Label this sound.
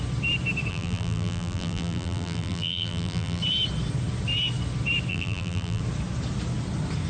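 cuckoo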